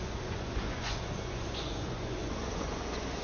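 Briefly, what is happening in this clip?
Steady low hum of a workshop room.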